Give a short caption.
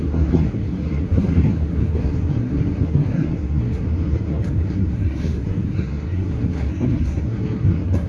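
Steady low rumble of a folding-door Chu-Kuang express passenger coach running along the rails, heard from inside the car, with faint scattered clicks and rattles.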